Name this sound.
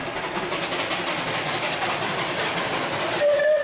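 steam locomotive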